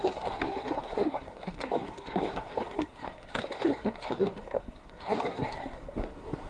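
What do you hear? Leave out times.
A hooked brook trout splashing and thrashing at the surface in shallow lake water as it is fought in, in irregular sloshes and splashes.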